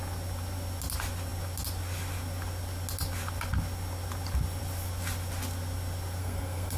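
Computer mouse clicks while plotting points of a polygonal lasso selection in Photoshop: about eight sharp clicks, some in quick pairs, with the loudest, with a dull knock, about three and a half seconds in. A low steady hum sits underneath.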